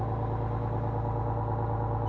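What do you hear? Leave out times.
Fire truck's diesel engine idling steadily.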